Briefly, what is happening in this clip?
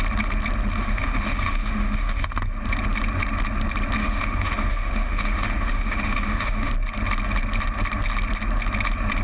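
Steady loud rumble of wind and road noise on a bicycle-mounted camera's microphone while riding, with motor traffic blended in; it stays unchanged throughout.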